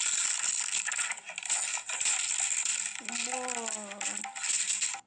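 Paper pages of a flipbook riffled quickly under the thumb, a fast run of papery flicks. About halfway through, a short drawn-out voice sound cuts in, followed by a few more clicks.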